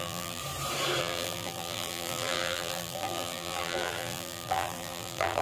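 Chicken, tomato and spice masala frying in oil in a clay pot, sizzling steadily as a wooden spoon stirs it.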